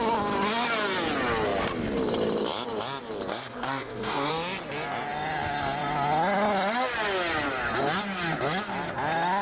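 Small two-stroke engine of a 1/5-scale HPI Baja RC truck revving up and down again and again as it is driven over dirt, the pitch rising and falling with each blip of throttle.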